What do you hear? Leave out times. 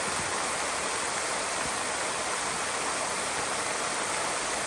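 River water rushing in a steady, even noise that does not change.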